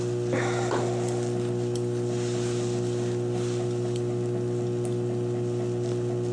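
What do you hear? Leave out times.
A steady electrical hum, with a few short clicks and scrapes of a metal grooming comb worked through a standard poodle's coat.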